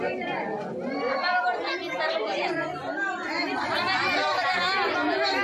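Several women's voices talking over one another in lively chatter, with a brief cut to silence right at the start.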